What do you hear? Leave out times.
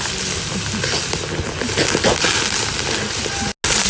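Duck pieces sizzling on a wire grill over an open fire: a steady hiss with scattered sharp pops and crackles.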